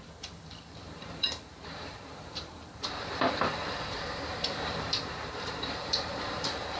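Chopsticks clicking and tapping against a ceramic plate and bowl while eating: a scatter of light clicks, with two sharper knocks in quick succession about halfway through.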